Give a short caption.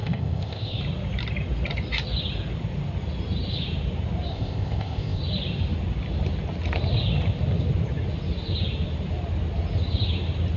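Forest ambience: a steady high-pitched insect drone.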